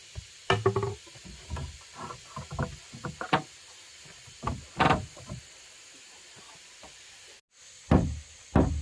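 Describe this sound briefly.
Sledgehammer blows on timber, driving a wooden crossbeam into the mortise of a house-frame post. Sharp knocks come in groups.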